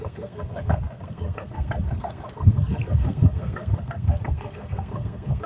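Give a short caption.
Wind buffeting the microphone in uneven gusts over water sloshing against the hull of a small boat at sea.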